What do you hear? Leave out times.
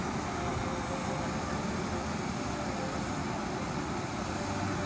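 Bamboo-tube fountain firework spraying sparks: a loud, steady rushing hiss that holds without a break.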